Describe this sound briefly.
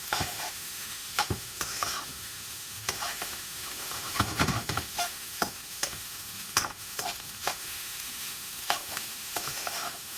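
Fried rice sizzling in a hot wok while it is stir-fried with a metal spoon. The spoon scrapes and clatters against the wok's steel sides in quick, irregular strokes, with a couple of louder knocks.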